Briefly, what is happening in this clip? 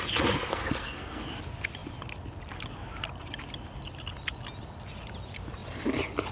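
Close-up eating sounds.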